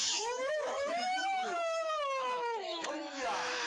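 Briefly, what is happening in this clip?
Amateur solid rocket motor launching.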